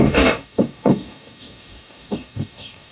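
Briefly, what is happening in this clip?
Scattered clicks and knocks from a pump oil can and a plastic lawn mower wheel being handled while the wheel's axle is oiled.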